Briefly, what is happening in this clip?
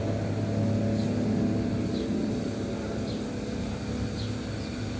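Diesel express train pulling away, its engine hum fading slowly into the distance.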